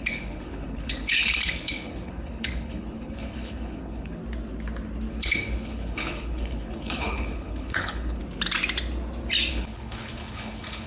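Budgerigars chirping in short, scattered bursts, mixed with small sharp clicks from beaks pecking at soft food in a plastic scoop.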